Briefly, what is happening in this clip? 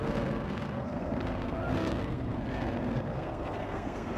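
Blue Angels F/A-18 Hornet jet engines, a loud continuous rumbling rush as the jets fly past.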